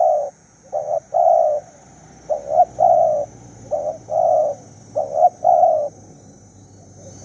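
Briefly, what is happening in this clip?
Spotted dove cooing: low coos in short phrases of two or three notes, repeated over and over without a pause.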